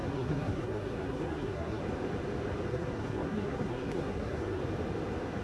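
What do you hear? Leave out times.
Steady flight-deck noise of a Boeing 747-400 descending on approach: an even, low rush of airflow and engine hum that holds constant throughout.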